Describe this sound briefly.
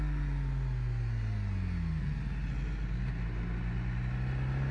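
BMW S1000R's inline-four engine heard from the rider's own bike, repeatedly rising in pitch as it accelerates out of bends and falling away as the throttle is closed for the next.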